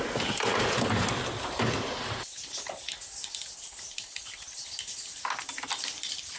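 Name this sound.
hand tools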